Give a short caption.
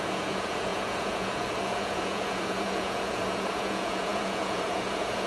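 Steady whir and hum of a CNC woodworking router running during automatic tool zeroing, with a constant low tone and a higher tone under even machine noise.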